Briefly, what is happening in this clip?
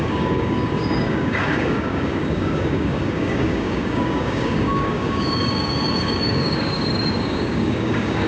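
Passenger train coaches rolling slowly over curved track and turnouts: a steady rumble of steel wheels on rail, with short high-pitched wheel squeals coming and going and a few sharp clacks.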